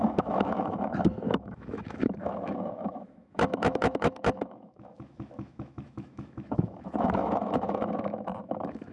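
Paintball marker fire: rapid strings of pops, with a sharp burst of about eight shots in under a second near the middle.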